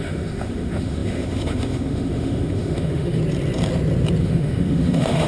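Low, steady sloshing of lake water as a Czech Wolfdog wades chest-deep, with a short high squeak near the end.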